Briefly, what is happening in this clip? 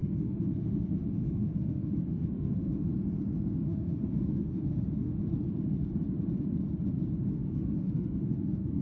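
Steady low rumble of an airliner's jet engines and rushing air, heard inside the cabin as the plane climbs out after takeoff.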